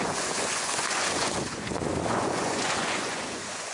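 Wind on the microphone over the hiss and scrape of skis on packed snow, rising and falling in swells as the skier turns.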